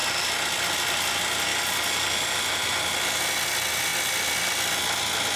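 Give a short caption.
NAVAC NRD24M vacuum pump running steadily just after start-up, a constant mechanical hum with a few steady whining tones, pulling a vacuum on a York air-cooled screw chiller.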